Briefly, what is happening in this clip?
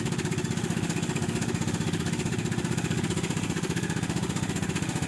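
Outrigger boat (bangka) engine running steadily and loudly with the boat under way.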